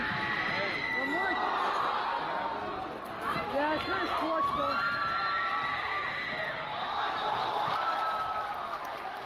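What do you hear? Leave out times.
Indoor basketball game heard from the bleachers: a crowd of students chattering and cheering, a basketball bouncing on the court, and short sneaker squeaks on the hardwood floor.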